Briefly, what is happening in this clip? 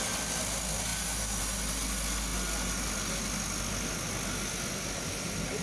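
de Havilland Canada DHC-6 Twin Otter's two turboprop engines and propellers running as the plane taxis past and away.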